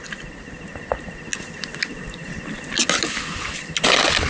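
A metal spoon clinks and scrapes against a plate a few times while eating, with a couple of louder clacks about three seconds in and a short crackly rustle near the end.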